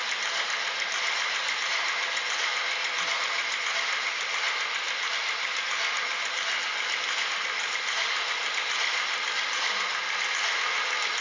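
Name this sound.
percussion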